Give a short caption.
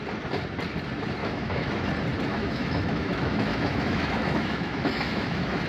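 Pakistan Railways Jaffer Express passenger train, heard from an open coach doorway, its wheels clattering steadily over the rails as it pulls into a station.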